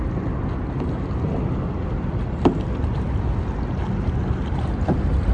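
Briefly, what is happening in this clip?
Kayak moving on a river: a steady rush of water and light wind on the microphone, broken by a few short paddle splashes or knocks.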